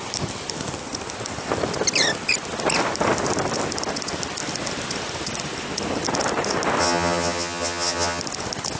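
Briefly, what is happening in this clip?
Running creek water, a steady rushing hiss.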